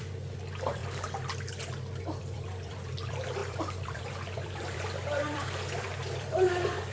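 Pool water sloshing and splashing lightly as a corgi wades through it, with a steady low hum underneath.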